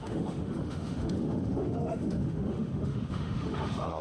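Indistinct voices of people talking nearby, over footsteps on a wet dirt road.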